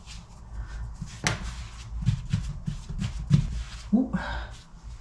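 Hands and a dough scraper folding and shaping wet, sticky bread dough on a floured worktop: soft scrapes and dabs, with a sharper click about one and a half seconds in.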